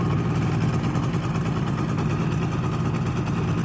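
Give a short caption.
Rotax 462 UL liquid-cooled two-stroke twin on a paramotor trike, running at a steady speed and turning a 160 cm Kievprop propeller, with no revving up or down.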